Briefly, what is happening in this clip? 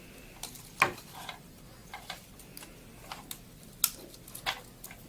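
Plastic splice tray of an optical splitter box being handled while fibre pigtails are routed into it: scattered small clicks and knocks of plastic.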